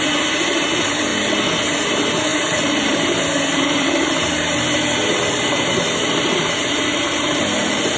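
Electric hand mixer running steadily, its beaters whirring through a frothy egg mixture in a bowl.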